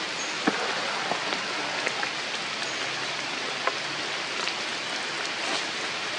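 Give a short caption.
Steady rain falling on forest foliage, an even hiss with scattered sharp drips and taps.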